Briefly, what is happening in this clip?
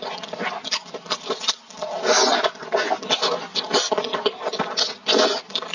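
Close-miked eating sounds: chewing and crunching a crispy fried burger, with wet mouth smacks and crackles as gloved hands tear the burger apart.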